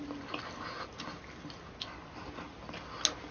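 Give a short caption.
Close-up chewing and wet mouth sounds of eating fufu with slimy ogbono soup.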